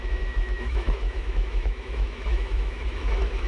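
Personal watercraft (jet ski) engine running under way, with a heavy pulsing low rumble and a steady high whine.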